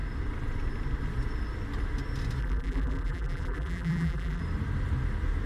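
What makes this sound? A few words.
car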